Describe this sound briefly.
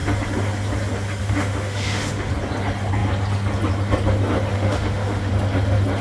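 1962 Constructa K4 washing machine tumbling a wet load: water sloshing in the drum over the motor's low, steady hum.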